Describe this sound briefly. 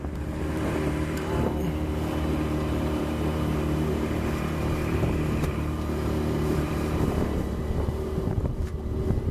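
A small motorboat's engine running steadily under way, a constant drone, with wind buffeting the microphone.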